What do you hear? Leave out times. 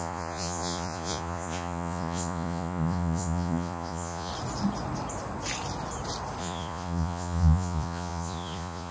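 A steady high-pitched insect drone with birds chirping now and then.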